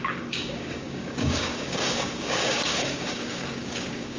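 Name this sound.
person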